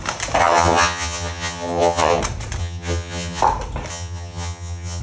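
Footsteps on a hard floor: a run of light, quick ticks like a dog's claws clicking on laminate, with a few louder scuffs about one second and two seconds in.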